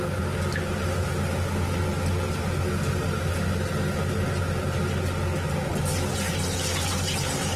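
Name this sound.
water tap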